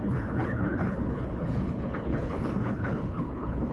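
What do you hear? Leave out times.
Oigawa Railway Ikawa Line train running, its wheels clattering and knocking on the track, with a few short high squeals from the wheels.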